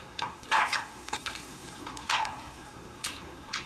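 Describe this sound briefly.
Irregular light clicks and clinks of Smith machine parts being handled during assembly, a couple of dozen scattered sharp ticks with no steady rhythm.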